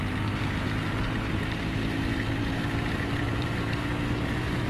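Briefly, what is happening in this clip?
Ducati V4 motorcycle engine running steadily, its pitch drifting slightly up and down, under a steady rushing noise.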